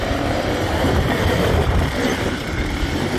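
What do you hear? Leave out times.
Off-road dirt bike engines revving hard on a climb, the pitch rising and falling again and again, with abrupt changes a few times as the sound switches between bikes.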